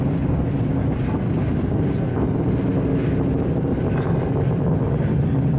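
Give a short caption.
Distant rumble of a SpaceX Falcon Heavy's 27 Merlin engines during ascent: a steady, loud, low noise with no pauses.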